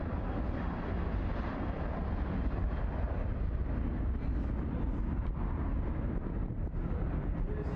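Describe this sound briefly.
Boeing 737's CFM56 jet engines at takeoff power through the takeoff roll and lift-off.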